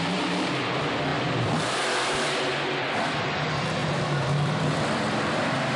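Monster truck engine running loud and revving, its pitch rising and falling, with a brief rushing noise a little over one and a half seconds in.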